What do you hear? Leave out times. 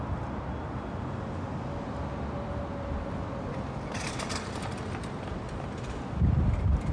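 Steady hum of city traffic.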